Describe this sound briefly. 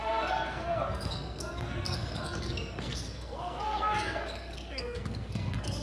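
Game sound on an indoor hardwood basketball court: a basketball being dribbled in sharp repeated bounces, with sneakers squeaking and indistinct voices of players and spectators in the echoing gym.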